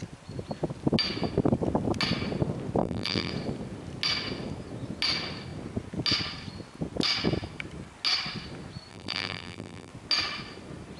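Hammer blows driving a felling wedge into the cut of a large tree, about one strike a second, eleven in all, each with a short metallic ring.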